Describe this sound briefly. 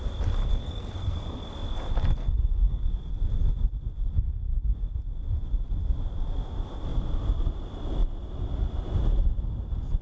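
Wind buffeting the microphone in loud, gusting rumbles, over a steady high-pitched buzz of insects in the grass.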